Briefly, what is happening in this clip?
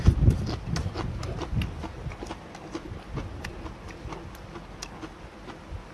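Close-miked eating sounds: chewing and lip-smacking, with many short sharp clicks of chopsticks and a spoon against bowls.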